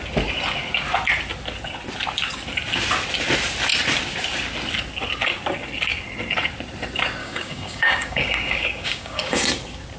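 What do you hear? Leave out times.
Close-miked chewing and wet smacking of someone eating a buttery seafood boil, with scattered sharp clicks and taps throughout.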